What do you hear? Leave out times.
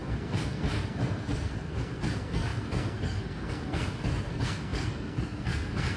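A long goods train of freight wagons rolling past: a steady low rumble of wheels on rail, with the regular clickety-clack of wagon wheels over the rail joints.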